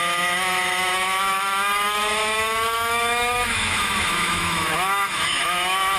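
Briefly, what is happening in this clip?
Yamaha KT100 two-stroke kart engine at race pace.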